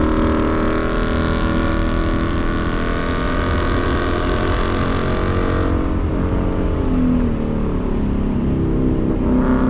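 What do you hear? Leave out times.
Ford Mustang engine heard from inside the cabin under hard track driving, its note rising and falling with throttle and shifts.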